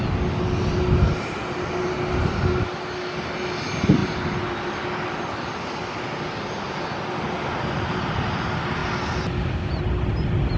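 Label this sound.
jet airliner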